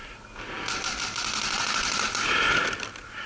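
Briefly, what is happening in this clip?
Paintball markers firing.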